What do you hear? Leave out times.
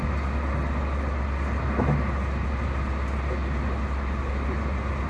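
Steady road and engine noise heard inside a car cabin at highway speed, mostly a deep low rumble.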